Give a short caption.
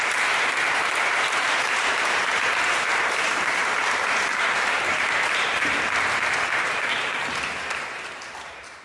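Audience applauding.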